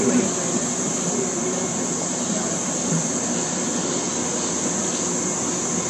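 Rainforest insects droning in a steady high-pitched chorus over an even background hiss.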